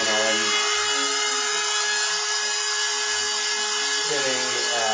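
Air-driven acrylic Tesla turbine with its generator spinning at about 25,000 RPM: a steady whine over a loud hiss of compressed air.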